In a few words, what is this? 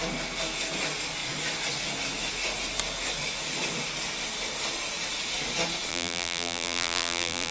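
hiss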